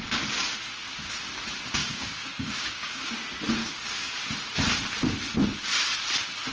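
Clear plastic shrink wrap crinkling as it is torn and pulled off a cardboard box, in irregular crackly bursts, with a couple of sharper knocks from the box being handled about five to five and a half seconds in.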